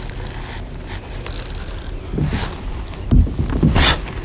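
Small handling noises as fishing tackle is reworked by hand in a kayak, with a dull thump about three seconds in and a sharper knock just after.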